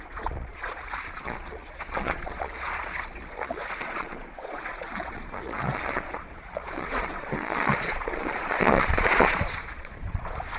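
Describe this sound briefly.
Wading through a shallow, rocky river: water splashing and sloshing in irregular bursts around the legs, with wind rumbling on the microphone.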